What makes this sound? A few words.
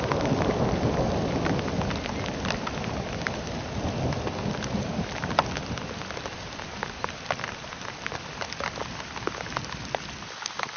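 thunderstorm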